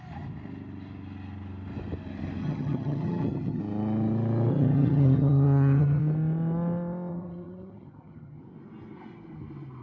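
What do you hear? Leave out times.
Rally cars, Lada saloons among them, driven hard past one after another: engines revving up and dropping through gear changes, rising and falling as each car passes.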